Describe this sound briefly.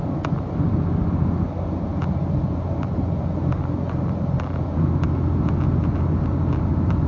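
Diesel engine drone of the Hokuto limited express train, heard from inside the passenger car while running, with a low steady hum and scattered sharp clicks.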